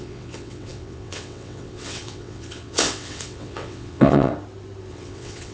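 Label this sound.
cling film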